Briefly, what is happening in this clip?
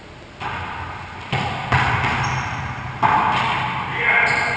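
A wallyball being struck by players' hands and played off the court walls: about five sharp hits, each ringing on in the enclosed court, with players' voices between them.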